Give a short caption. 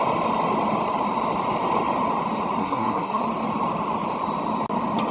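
Steady background hiss and rumble of a railway station, picked up by an outdoor webcam microphone, with no distinct event.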